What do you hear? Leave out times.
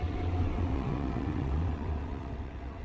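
ASEA/MGB M31 articulated tram passing by, its rumble on the rails swelling as it nears and fading as it pulls away.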